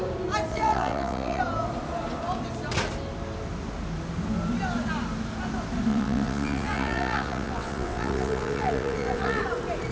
Yancheng, Kaohsiung - Taiwanese (folk) opera